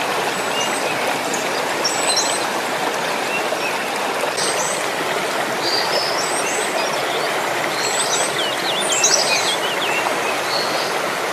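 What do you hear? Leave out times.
Steady rushing of running water, like a stream, with birds chirping in short, scattered calls over it.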